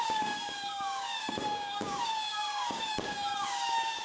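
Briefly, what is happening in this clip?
A 100-shot 'howling wolf' firework cake firing shot after shot.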